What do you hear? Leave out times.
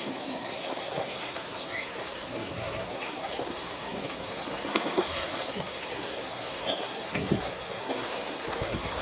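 Cape buffalo herd drinking and wading in a shallow river: water sloshing and splashing under their hooves, with a few louder splashes and knocks.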